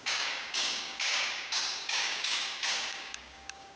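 Footsteps on a ceramic tile floor, about seven steps at roughly two per second that stop about three seconds in, each ringing on briefly in the bare, empty room.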